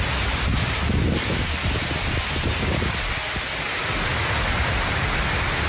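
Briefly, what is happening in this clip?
Water of the Gerald D. Hines Waterfall, a large man-made water wall, falling in sheets down its ribbed wall: a steady rushing hiss.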